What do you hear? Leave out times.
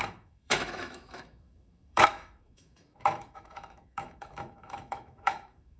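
Hard dried scallops being picked off plastic dehydrator trays and dropped into a clear plastic container: scattered sharp clicks and taps, some single and some in quick runs, with the odd knock of the trays.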